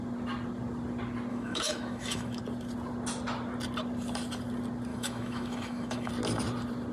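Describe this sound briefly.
Soldering iron and copper desoldering wick working on a circuit board's solder joint.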